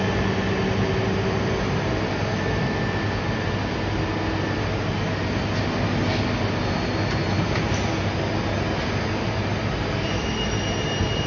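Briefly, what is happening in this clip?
STAR SST-16 CNC sliding-headstock lathe running a machining cycle: a steady machine drone.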